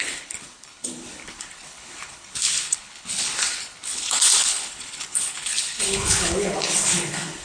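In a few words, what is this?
footsteps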